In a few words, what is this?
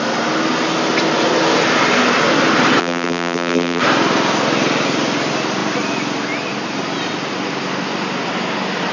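traffic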